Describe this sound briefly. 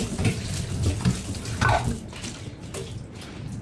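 Kitchen tap running into a stainless steel sink, turned on and off in several stretches, while the basin is scrubbed with a sponge and wiped with a cloth, with scattered sharp knocks and clatters against the steel.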